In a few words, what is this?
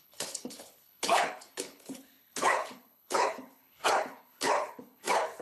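dog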